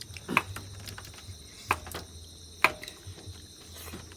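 Kitchen utensils knocking during food preparation: a handful of sharp, irregular knocks and clatters a second or so apart, over a faint steady low hum.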